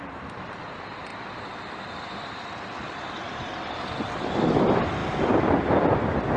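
Road traffic around a roundabout, with a car's engine and tyres close by in the quieter first half. About four and a half seconds in, wind buffeting the microphone of a bicycle-mounted camera grows loud as the bike picks up speed.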